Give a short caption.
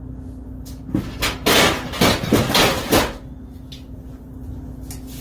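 Kitchen clatter of dishes and utensils.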